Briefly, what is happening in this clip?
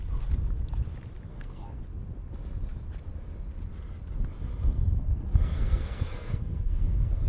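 Wind buffeting the microphone.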